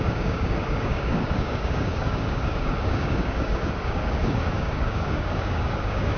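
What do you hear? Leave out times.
BMW F800 GSA motorcycle's parallel-twin engine running as it rides.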